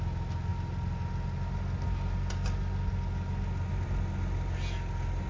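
Pickup truck engine idling steadily with a low hum, with a couple of faint clicks about halfway through and a short rattle near the end.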